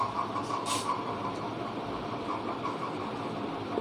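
A steady mechanical hum with a faint held tone, and a brief scratch of a marker writing on a whiteboard about a second in.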